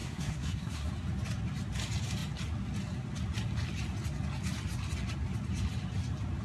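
Paper towel rustling and crinkling in irregular bursts as a raw quail is patted and rubbed dry, over a steady low hum.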